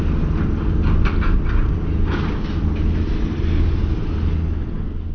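Steady low drone of distant engine noise, with a few short hissy bursts higher up about a second and a half and two and a half seconds in.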